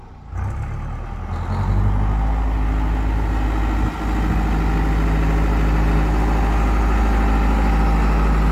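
Tractor diesel engine running close by as the tractor works with its front loader. It picks up revs about one and a half seconds in, then holds a steady loud drone.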